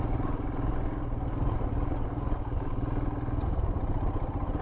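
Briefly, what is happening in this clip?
Motorcycle engine running steadily, its rapid firing pulses even throughout.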